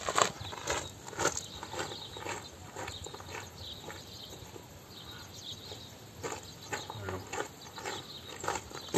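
Footsteps on gravel, a steady run of scuffs at the start that dies away, with a quiet stretch between, then returning from about six and a half seconds in.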